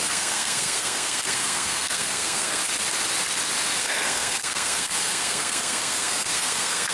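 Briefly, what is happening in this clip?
Steady rushing hiss of a waterfall up ahead, with scattered footsteps on the leaf-littered trail.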